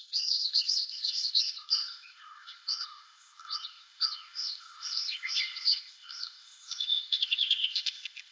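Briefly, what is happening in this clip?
Calandrella larks (ヒメコウテンシ) calling: repeated short, high chirps and twittering in bursts.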